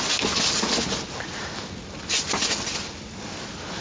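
Handling noise from an angler working an ice-fishing rod and reel: scattered light clicks and rustles in the first second, and a short burst of them about two and a half seconds in.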